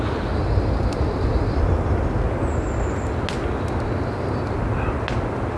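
Two sharp pops from twigs burning in a small metal twig stove, about two seconds apart, over a steady rush of wind.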